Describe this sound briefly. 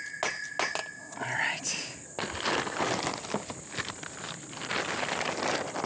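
Steel tube frame poles of a portable garage being banged apart.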